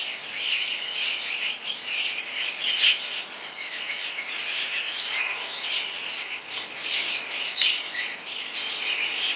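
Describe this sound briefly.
A brood of parrot nestlings calling together in the nest: a constant raspy chattering of many short, overlapping chirps.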